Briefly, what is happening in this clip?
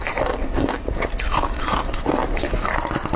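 Mouth crunching and chewing thin shaved ice close to the microphone.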